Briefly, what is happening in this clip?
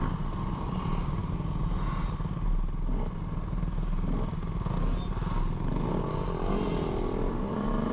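Motocross dirt bike engine heard from the rider's helmet, revving up and down as the throttle opens and closes through the corners.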